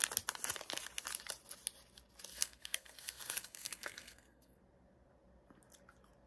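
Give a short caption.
Wrapper of a stick pack of bubble gum being torn open and crinkled.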